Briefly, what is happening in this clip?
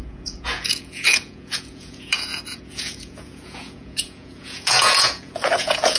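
A shucking knife prying and scraping at a raw oyster's shell: crunching, scraping and clicking of blade on shell, in bursts.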